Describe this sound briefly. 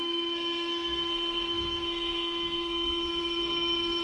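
Ryobi cordless electric inflator running, pumping air into an inflatable boat through its valve, with a steady, unchanging hum and whine. It is running on a battery that is nearly flat.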